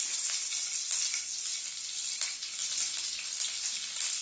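Curry leaves, dried red chillies and chana dal sizzling in hot oil in a nonstick frying pan, the tempering for a sundal: a steady high hiss with many small crackles and pops.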